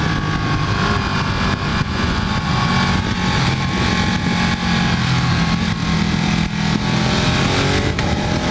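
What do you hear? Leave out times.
Ducati 1299 Panigale S's Superquadro V-twin running hard at track speed, heard from on board over a steady rush of noise. The engine note shifts up and down in steps.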